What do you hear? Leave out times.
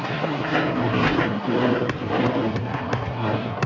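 B-2 Spirit stealth bomber passing overhead, its four turbofan engines making a steady, broad noise.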